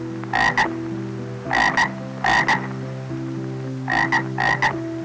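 A frog croaking in about six irregularly spaced double calls, each a short croak followed at once by a shorter one, over steady low tones that shift in pitch.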